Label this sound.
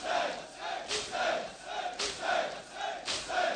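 crowd chest-beating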